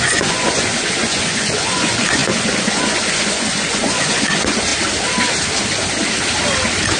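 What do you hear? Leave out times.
Thin bamboo strips clicking and rustling as a fish-trap basket is woven by hand: irregular sharp ticks and taps of varying loudness over a steady hiss.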